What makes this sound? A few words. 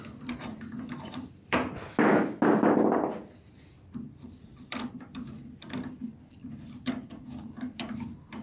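wood lathe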